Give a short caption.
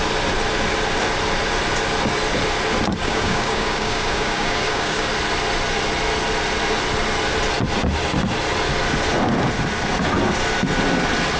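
Metal clinks and knocks of a wrench and parts as a Ford 6.0 Powerstroke high-pressure oil pump is taken apart by hand.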